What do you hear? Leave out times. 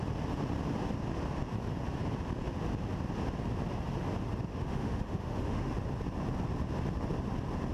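Motorcycle cruising at a steady speed. Wind rushes over the microphone above the steady drone of the engine.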